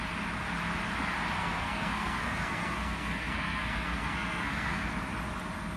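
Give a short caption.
Outdoor road traffic noise: a vehicle passing.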